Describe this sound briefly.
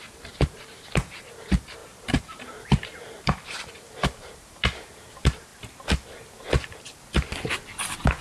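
A wooden stick rammed down again and again beside an upright post, tamping soil and stones firm around its base.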